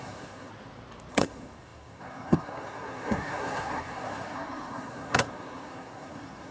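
Steady car cabin noise, broken by a few sharp clicks. The two loudest come about a second in and again some four seconds later.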